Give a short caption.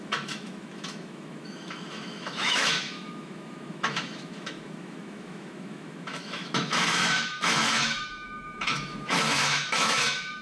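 Power tool running in short bursts on the tailpipe clamp of an MBRP 4-inch cat-back exhaust during a tailpipe adjustment.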